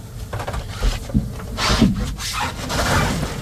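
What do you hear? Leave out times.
A large tuna being shoved and worked into a boat's ice-filled fish box.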